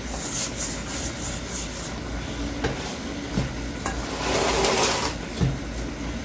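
Hands kneading dough in a stainless steel bowl, with soft rubbing and pats. The bowl and a bamboo cutting board are then shifted on a wooden table: a short scraping slide and a few light knocks, the loudest near the end.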